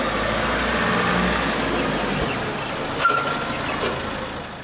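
A motor vehicle running with a steady noise that fades in and later fades out. A sharp click with a short high beep about three seconds in.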